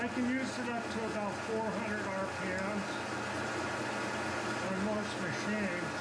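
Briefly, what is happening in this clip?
Brown & Sharpe milling machine running its spindle at about 250 RPM, spinning a Wohlhaupter boring and facing head with the head's automatic feed engaged and no cut being taken.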